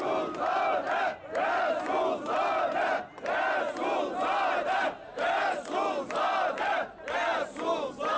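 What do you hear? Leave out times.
A large crowd of demonstrators shouting together, many voices at once, loud and continuous.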